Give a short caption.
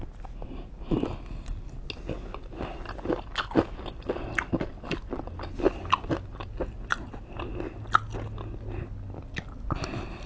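Close-miked chewing of crispy fried chicken wings: irregular crisp crunches and crackles as the fried skin is bitten and chewed.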